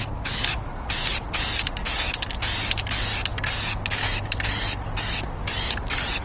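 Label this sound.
spray can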